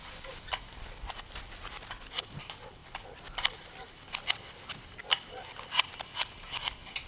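An irregular run of short, sharp clicks and snaps, two or three a second, some louder than others, over a faint background hiss.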